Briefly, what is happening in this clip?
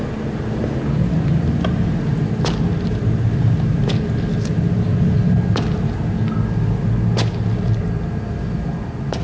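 Birds calling outside in short repeated calls, often two or three together, over a steady low hum.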